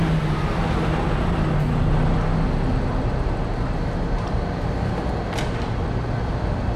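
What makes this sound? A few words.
vehicle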